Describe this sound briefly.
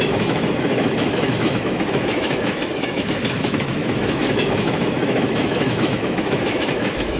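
A large-scale model diesel passenger train runs on track with a steady rumble and rattle of wheels and motors.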